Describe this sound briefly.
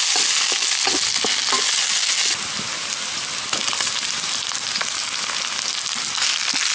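Chopped onions, green chillies, curry leaves and tomatoes sizzling in hot oil in a wok, with a metal spatula clicking and scraping as it stirs. The sizzle drops and rises again a few times.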